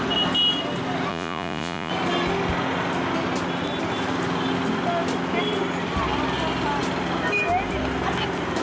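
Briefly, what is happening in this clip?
Busy road traffic of cars and motorbikes with crowd chatter.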